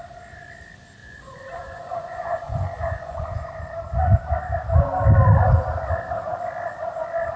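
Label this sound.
beagles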